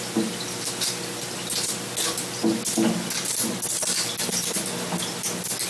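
A pet turtle climbing out of the water onto a basking platform: faint, irregular clicks and taps of claws and shell scrabbling on the platform and glass, with a few duller knocks and small water drips, busiest in the middle. A faint steady hum runs underneath.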